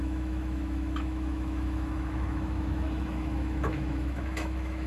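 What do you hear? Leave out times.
Liebherr A314 Litronic wheeled excavator's diesel engine idling steadily with a constant low hum, the machine standing still. A few sharp clicks are heard here and there.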